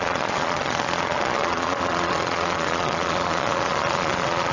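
Robin DR400 light aircraft's piston engine and propeller heard from inside the cockpit in flight: a loud, steady drone with a constant high whine over it.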